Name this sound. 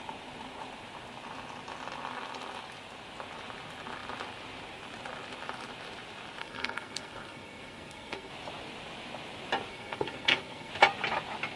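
pouring water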